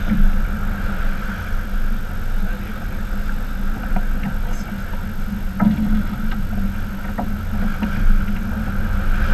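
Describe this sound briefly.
Wind buffeting the microphone and water rushing along the hull of a sailboat under way, a steady rumble with no clear breaks.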